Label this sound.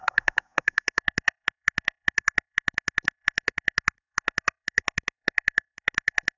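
keyboard clicks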